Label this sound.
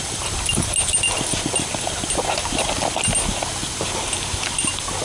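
dog claws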